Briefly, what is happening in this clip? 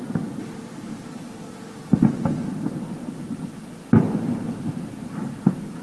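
Distant aerial firework shells bursting: a string of sharp bangs at uneven intervals.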